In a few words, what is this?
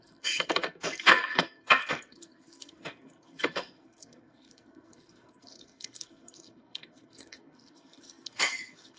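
spoon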